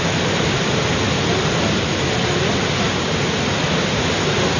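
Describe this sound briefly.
Waterfall plunging into a churning pool: a loud, steady rush of falling water.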